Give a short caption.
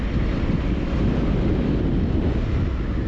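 Motorcycle riding along at steady speed, its engine running under heavy wind buffeting on the microphone.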